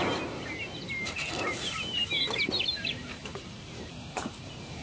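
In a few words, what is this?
songbird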